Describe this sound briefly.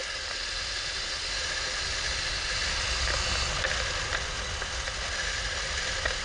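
Motorcycle riding on a town street, picked up by a camera mounted on the bike as a steady hiss over a low rumble. A few short knocks come through.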